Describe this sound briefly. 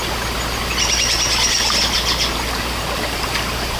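River water running steadily, with birds calling over it.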